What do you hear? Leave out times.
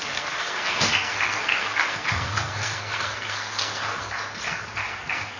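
Footsteps of several people walking across a hard stage floor.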